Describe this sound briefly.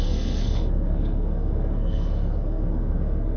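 A young child drinking from a can.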